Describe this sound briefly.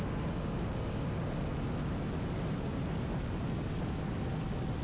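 Honda NT1100's 1084 cc parallel-twin cruising at highway speed, its engine note under heavy wind rush on the microphone. The engine note rises and falls a little as the speed changes.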